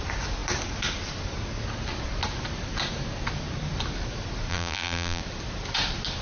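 Scattered small clicks and taps, about ten at irregular intervals, from fingers fitting the display cable connector onto the back of a laptop LCD panel.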